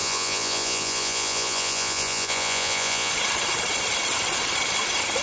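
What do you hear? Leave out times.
Circular saw machine running steadily with a hissing whir.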